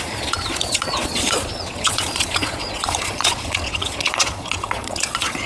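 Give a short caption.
Several people eating a spicy braise with chopsticks: steady close-up chewing with occasional louder slurps, and chopsticks clicking against rice bowls and the iron pan.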